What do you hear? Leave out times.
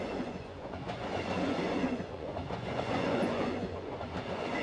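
Regional train of red double-deck coaches passing close by at speed: a rising rumble as it approaches.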